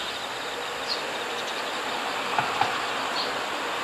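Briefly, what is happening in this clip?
Insects trilling steadily in the background.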